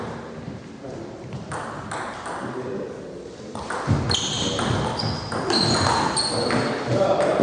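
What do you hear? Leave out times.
Table tennis rallies: the plastic ball clicking back and forth off the bats and the table in quick, ringing pings.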